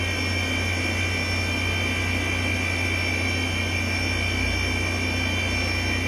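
HP 712/60 workstation running as it reboots: a steady whir and hiss from its hard drive and cooling fan, with a thin high whine over a low hum. The owner doesn't expect this hard drive to last long.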